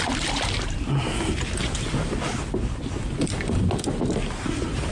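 Clicks and knocks of gear being handled on a plastic kayak, scattered irregularly over a steady low rumble.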